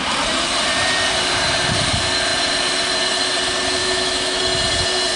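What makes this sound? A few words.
barrier motor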